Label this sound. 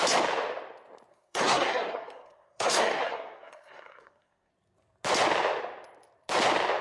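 gunshot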